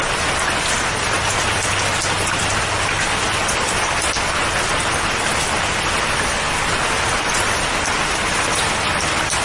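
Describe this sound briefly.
Steady soft rain: an even hiss of falling rain with many small, scattered drop ticks on a surface.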